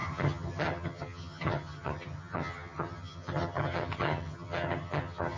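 Wooden spatula scraping and knocking against a frying pan while stirring food, an irregular run of small clicks, scrapes and soft thuds.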